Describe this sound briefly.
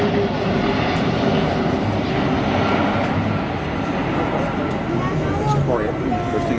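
Airbus A340-600 with its four Rolls-Royce Trent 500 turbofans flying low overhead in a banking flypast.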